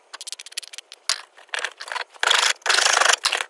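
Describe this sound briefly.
Hand rasp and file stroking across a wooden handle scale held in a vise: two long scraping strokes with shorter scrapes and taps between.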